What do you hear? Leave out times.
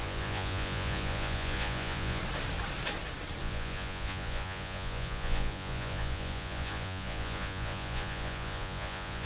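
Steady rain falling on leafy shrubs, a dense patter of drops, with a low rumble underneath.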